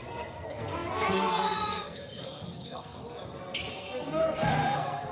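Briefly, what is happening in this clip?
Live basketball game sound in a gym: indistinct voices of players and spectators, with a basketball bouncing on the hardwood court.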